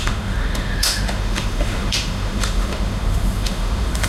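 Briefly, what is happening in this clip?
Close-up eating sounds from a chocolate-coated ice cream bar.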